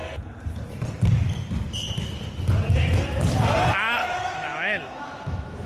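Running footsteps thudding on a sports-hall court floor, with short shouts from players echoing in the hall.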